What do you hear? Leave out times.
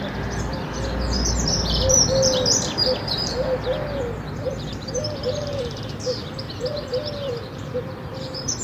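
Dawn chorus.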